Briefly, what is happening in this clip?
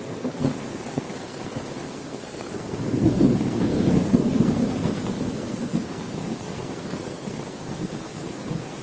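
Steady heavy rain with thunder.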